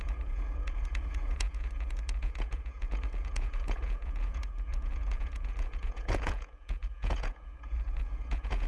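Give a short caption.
Wind rushing over the microphone of a bicycle-mounted action camera while riding, mixed with road noise from passing car traffic.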